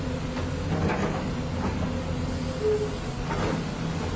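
Diesel engines of two Doosan crawler excavators running steadily under hydraulic load as the booms and buckets move, with a few short, sharper sounds from the working arms.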